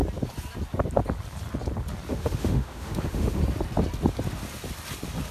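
Wind buffeting a phone's microphone on a moving boat: an uneven low rumble that swells in gusts, loudest in the middle.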